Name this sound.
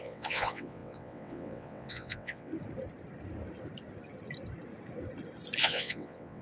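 water splashing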